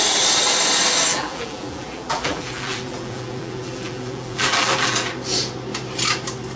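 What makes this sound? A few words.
faucet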